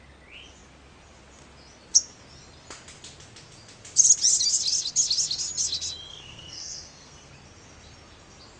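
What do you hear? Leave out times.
Male olive-backed sunbird (sogon) singing.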